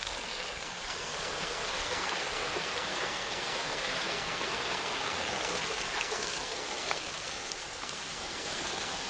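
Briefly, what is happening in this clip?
Small rocky creek flowing, with water running and trickling over stones in a steady wash of sound.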